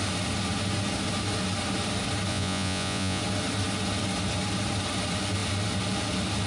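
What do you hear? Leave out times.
Steady, unchanging hum of a kitchen appliance motor running beside a cooking pan, with a low drone and a few steady tones over it.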